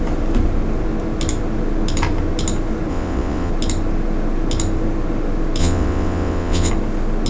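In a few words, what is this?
computer mouse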